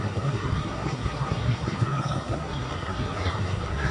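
Outdoor ambience: a steady low rumble with a faint steady high hum and a few faint short chirps.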